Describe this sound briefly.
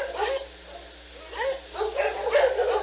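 Dogs barking and yipping in quick clusters of short, sharp barks, with brief pauses between the clusters.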